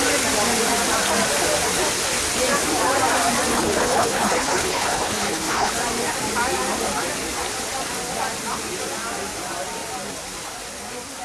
berlin, kottbusser damm: ankerklause, terrasse - the city, the country & me: terrace of a pub
rain hitting the plastic roof after thunderstorm
the city, the country & me: july 7, 2012
99 facets of rain